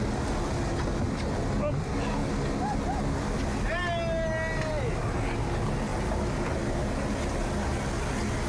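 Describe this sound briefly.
Loud, steady drone of a skydiving plane's propeller engines running.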